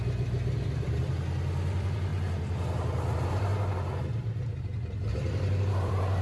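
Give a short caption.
Freshly rebuilt Ford 360 FE V8 of a Dentside pickup running under way, its engine note stepping up and down several times as the revs change.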